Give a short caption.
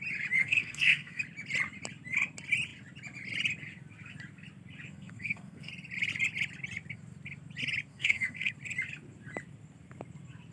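A flock of young Muscovy ducks, hungry for food, peeping and calling in many short, high calls.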